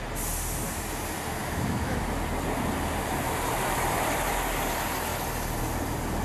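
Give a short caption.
Chiltern Railways Class 165 diesel multiple unit running into the platform and passing close by, its diesel engine drone and wheels on the rails growing louder as the carriages roll past.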